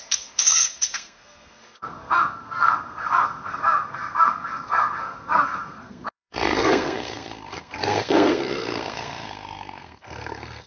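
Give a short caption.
A run of different animal calls edited one after another.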